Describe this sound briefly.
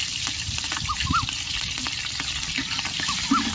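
Green chillies and whole spices sizzling and crackling in hot oil in a large aluminium pot while a slotted ladle stirs them.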